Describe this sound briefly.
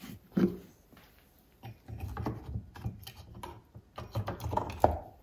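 Light, irregular clicks, taps and scrapes of a chainsaw's bar, chain and side cover being fitted by hand.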